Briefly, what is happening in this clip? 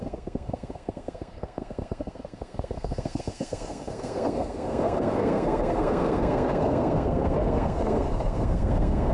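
Skis running over hard-packed, groomed piste snow.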